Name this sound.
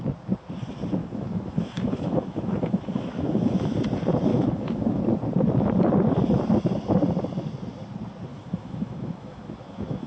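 wind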